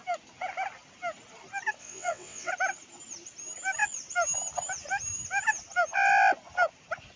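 Quail calls: short rising chirps repeated several times a second, with a faint high wavering whistle in the middle and one louder, held call about six seconds in.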